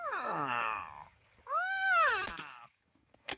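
A cat meowing twice, two long calls that rise and then fall in pitch, with one sharp click near the end of the second call.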